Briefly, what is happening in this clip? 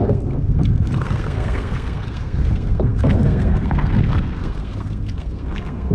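Paddles dipping and pulling through the sea as a small plastic boat is rowed by hand, with water splashing and lapping at the hull in repeated surges. Wind rumbles on the microphone throughout.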